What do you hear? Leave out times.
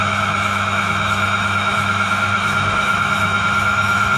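Tormek T7 wet grinder running steadily, a low motor hum under a steady high whine, while the flat back of a steel chisel is held against the side of its grindstone.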